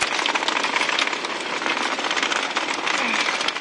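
Several Hexbug Nano vibrating toy bugs buzzing and clattering as they skitter around a plastic arena: a steady, dense rattle of many rapid ticks.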